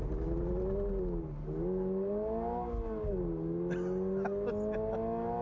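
Naturally aspirated 2.4-litre flat-four of a 2022 Subaru BRZ accelerating hard at full throttle from a standing start, heard from inside the cabin. The revs climb and drop three times as it changes up through the manual gearbox. This is a 0-60 launch on a wet road with heavy wheelspin.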